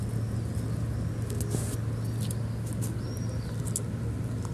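Cat chewing and tearing at a dead magpie: scattered small clicks and a short rustle of feathers, over a steady low hum.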